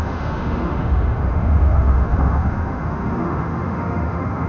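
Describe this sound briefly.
A low, steady rumble with a faint thin high tone above it, slowly fading away.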